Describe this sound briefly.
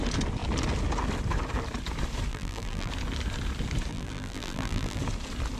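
Wind buffeting the microphone on a fast mountain-bike descent, over the rush of knobby tyres on dirt trail and a steady clatter of small knocks and rattles as the bike runs over rough ground.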